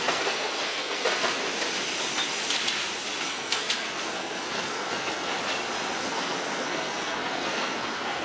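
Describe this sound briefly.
A train of R62A subway cars on the 7 line pulls out of the station and runs past, its wheels clattering over the rail joints with a dense, steady rumble.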